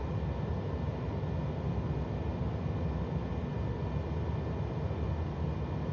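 Steady engine and airflow noise heard inside a jet airliner climbing out after takeoff: an even rush with a faint steady whine above it.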